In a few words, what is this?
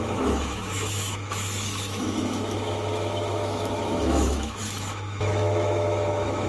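drill press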